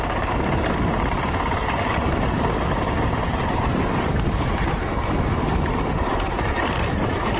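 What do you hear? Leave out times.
Off-road motorcycle engine running steadily while riding along a dirt trail, with heavy wind and trail noise.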